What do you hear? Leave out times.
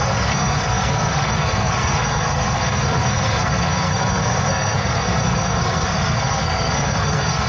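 Steady low outdoor rumble with a faint hiss above it, unchanging throughout.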